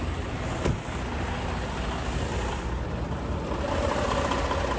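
Semi-truck idling close by: a steady low rumble with road-noise hiss, and one short click about a second in.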